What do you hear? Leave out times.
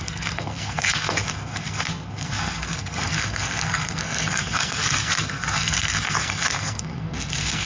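Small objects handled and set down on a wooden desk, with scattered clicks and knocks and bits of plastic crinkling.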